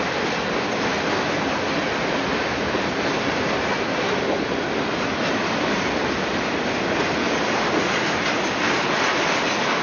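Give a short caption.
A freight train's boxcars, covered hoppers and tank cars rolling past at close range: a steady, unbroken noise of steel wheels running on the rails.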